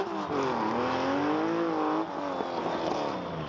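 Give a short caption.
Air-cooled flat-six engines of classic Porsche 911 SC rally cars being driven hard, one car after another. The engine note climbs and drops repeatedly with throttle and gear changes through the corners.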